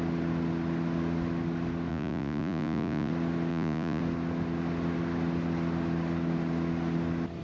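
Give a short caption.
Outboard motor of a small wooden fishing boat running steadily at cruising speed, heard from aboard.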